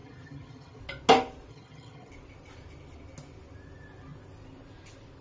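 A wooden rolling pin being picked up and used to roll out dough on a hard counter: a loud sharp clack with a short ring about a second in, a smaller clack near the end, and faint ticks in between.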